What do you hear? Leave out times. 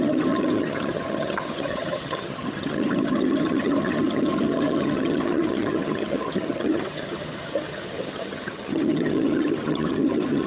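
Scuba regulator breathing heard underwater.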